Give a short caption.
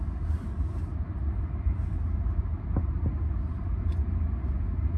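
CRH2E high-speed electric multiple unit running, heard from inside the sleeper berth as a steady low rumble.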